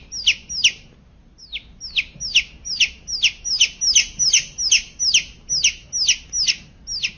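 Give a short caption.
Baby chick peeping over and over, each peep a short high note that falls in pitch.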